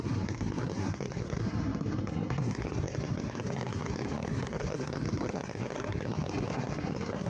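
Fireworks display: a dense, unbroken barrage of bangs and crackling.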